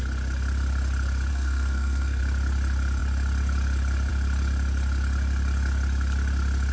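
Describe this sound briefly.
BMW X5 F15's N55 turbocharged straight-six, on a stage 2 tune with a catless downpipe and the stock muffler, heard at the exhaust.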